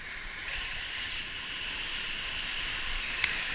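Whitewater rapids rushing steadily around a kayak, with a low rumble of water and wind on the microphone and a single sharp click near the end.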